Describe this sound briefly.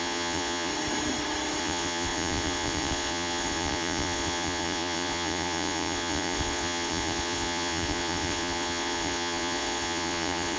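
Pressure washer running steadily, its water jet hissing as it sprays the wooden slats of a bench.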